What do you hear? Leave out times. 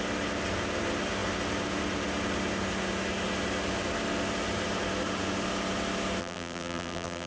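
Steady machinery drone at a concrete batch plant: a ready-mix truck's diesel engine running and the plant's central mixer drum turning as wet concrete pours from it into the truck's drum, with an even, unbroken hum.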